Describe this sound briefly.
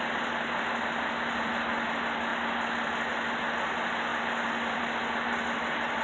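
A fire truck's diesel engine idling steadily, with a constant low hum and no change in level.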